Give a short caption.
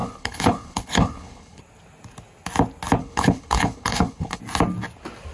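Large kitchen knife chopping onion on a wooden cutting board.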